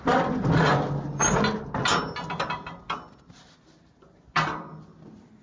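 Steel shipping-container door being opened: a dense run of metal clanks and rattles from the locking bars and the heavy door for about two seconds, fading off, then one sharp clank about four and a half seconds in.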